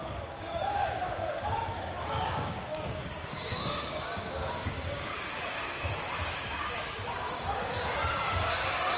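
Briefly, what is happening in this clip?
A basketball bouncing on a hardwood gym floor during play, with the chatter of players and spectators echoing through a large indoor hall.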